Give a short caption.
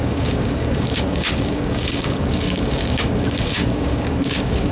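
Bubble wrap crinkling and crackling as it is cut with scissors and pulled apart by hand, with many short sharp snips and pops. A steady low hum runs underneath.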